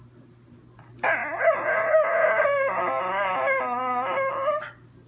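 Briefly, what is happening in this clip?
Schnauzer howling: a run of long, drawn-out howls with wavering pitch, separated by short pauses.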